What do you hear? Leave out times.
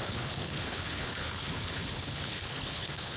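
Pieces of sturgeon sizzling in oil in a frying pan over charcoal: a steady hiss with small crackles.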